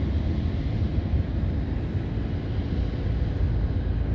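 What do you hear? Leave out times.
Low, steady rumble of a passing saltwater bulk carrier's engine, with a faint steady drone held above it, mixed with wind on the microphone.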